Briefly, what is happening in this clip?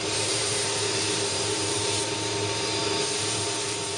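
CNC wood router spindles running and cutting wood.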